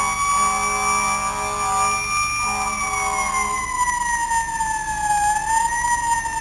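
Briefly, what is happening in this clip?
Fire engine siren winding up.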